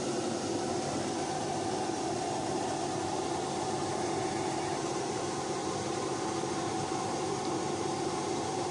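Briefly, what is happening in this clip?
Laser cutting machine running: a steady mechanical hum and rush of air with a constant drone.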